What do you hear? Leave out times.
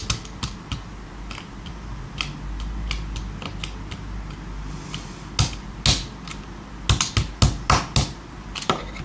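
Scissors snipping and stiff plastic blister packaging clicking and crackling as a coin-cell watch battery is cut out of its pack.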